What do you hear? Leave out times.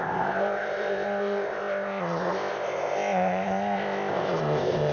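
Several autograss racing cars' engines revving hard together on a dirt track, each engine note rising and falling as the drivers change gear and lift for the corners.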